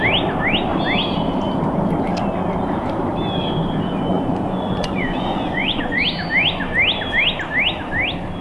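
A songbird sings a run of quick rising whistled notes, about three a second. The run ends about a second in and starts again about six seconds in, over a steady rushing background.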